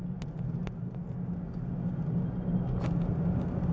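Car interior noise while driving at road speed: a steady low rumble of engine and tyres, with a few faint clicks.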